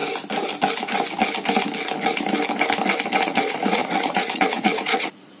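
Metal teaspoon stirring gelatin into salt water in a plastic measuring cup: a fast, steady run of clicks and scrapes as the spoon circles against the cup's sides. The stirring stops shortly before the end.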